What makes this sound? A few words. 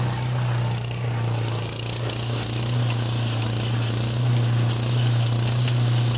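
shredder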